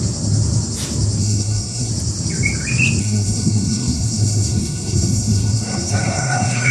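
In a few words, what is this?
rooster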